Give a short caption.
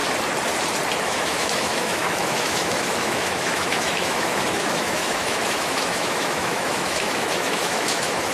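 Steady rain: an even hiss with a scattered patter of drops.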